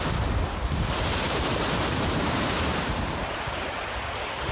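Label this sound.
ocean waves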